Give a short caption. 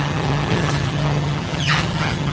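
A vehicle engine idling steadily.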